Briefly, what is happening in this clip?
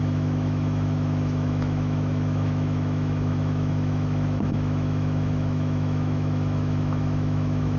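Steady low electrical hum made of several constant tones.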